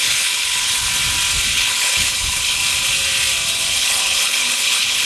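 MIG welding on aluminium alloy plate: a steady arc hiss that stops just before the end.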